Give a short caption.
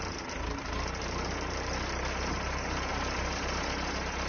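Heavy machinery engine running steadily at a constant pace, its sound weighted deep and low.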